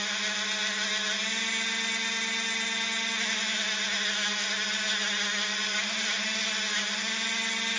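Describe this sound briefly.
Dremel rotary tool running steadily at high speed with a cloth polishing mop, buffing a silver ring with red rouge polishing compound. It gives an even motor whine that wavers slightly in pitch.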